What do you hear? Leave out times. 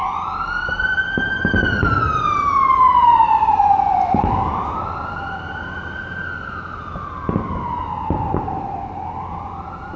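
An emergency vehicle siren wailing.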